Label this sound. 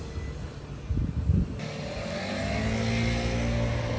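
vehicle engine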